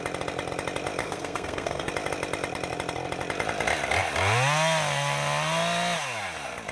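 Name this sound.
chainsaw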